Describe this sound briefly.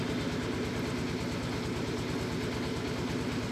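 Tour boat's engine running steadily at an even speed: a loud, unchanging drone with a fast, regular beat.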